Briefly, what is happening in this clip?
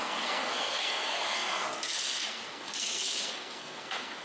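Motorcycle engine assembly line machinery clattering.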